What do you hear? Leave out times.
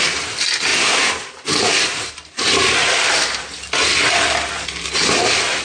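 Dry fried snack mixture of sev, boondi, peanuts, fried gram and cashews being tossed by hand in a large metal pot.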